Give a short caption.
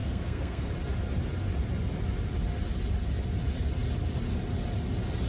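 Tunnel car wash dryer blowers heard from inside the car: a steady low roar with a faint high whine, growing louder as the car moves through the drying stage.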